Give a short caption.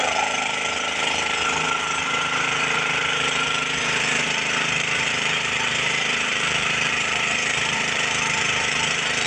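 Small engine-driven water pump running steadily and loudly, with an even, rapid pulse, while water sprays from the fire hoses.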